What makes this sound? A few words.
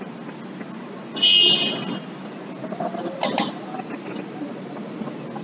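clicks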